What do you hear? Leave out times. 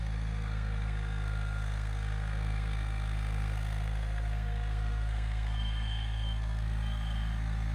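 Backhoe engine running steadily at a constant low speed, a continuous low hum with no revving.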